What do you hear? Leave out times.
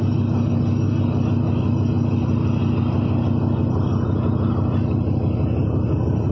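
Dodge pickup truck's engine idling steadily.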